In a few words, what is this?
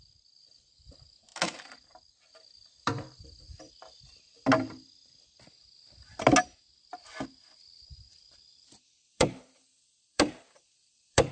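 chopping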